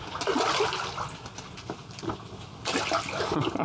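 Water splashing and gurgling close by, in two spells: one about half a second in and a louder one near the end.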